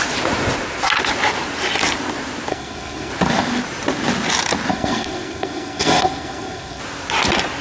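Camera handling noise: scattered knocks, clicks and rustles as the camera is shifted and moved about. The loudest is a sharp knock about six seconds in.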